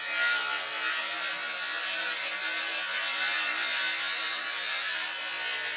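Steady rasping noise of a power tool working wood, with a faint motor hum under it; it stops abruptly near the end.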